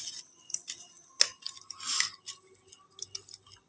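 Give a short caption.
Fingers squeezing and mashing tamarind pulp in water in a steel bowl: faint wet squelching in short bursts, with a few small clicks.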